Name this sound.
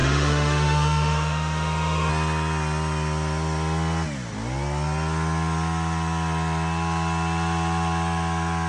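brush cutter engine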